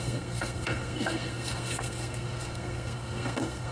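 A few light metallic clicks and a sharper knock near the end as a pry bar levers a driveshaft loose from its flange, over a steady low hum.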